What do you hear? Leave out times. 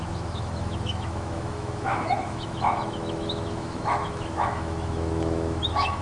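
Repeated short barks over a steady low hum.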